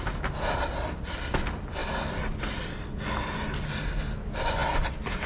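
A runner breathing hard in irregular gusts close to the microphone, with a faint steady low hum underneath.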